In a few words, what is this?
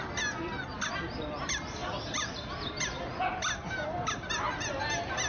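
crowd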